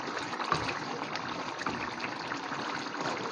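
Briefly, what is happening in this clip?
Thick coconut-milk sauce of pork Bicol Express bubbling and sizzling steadily in a wok as it reduces down toward oil, a sign the dish is nearly cooked.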